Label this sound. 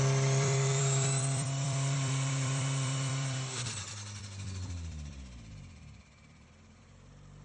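car engine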